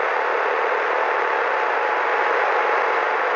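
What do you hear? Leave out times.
Steady static hiss from a CB radio's speaker, with a faint steady whistle underneath.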